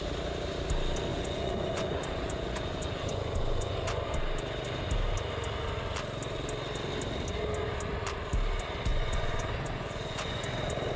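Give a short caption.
Small single-cylinder mini bike engine running steadily at cruising speed, heard from the rider's seat, with wind rushing over the microphone.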